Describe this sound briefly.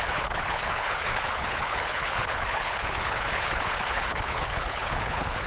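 Steady rushing wind and tyre noise of a car driving along a road, over a low rumble.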